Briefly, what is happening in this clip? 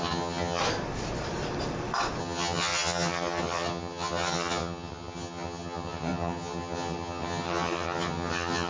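Steel cleaver knocking against a round wooden chopping block while mullet is cut up.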